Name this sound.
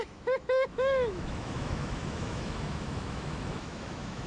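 voice and surf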